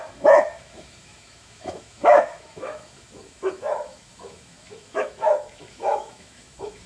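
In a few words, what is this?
dog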